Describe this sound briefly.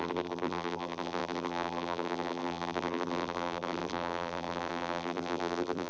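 Steady rushing noise of a moving bicycle: wind on the microphone and tyres rolling on the paved path.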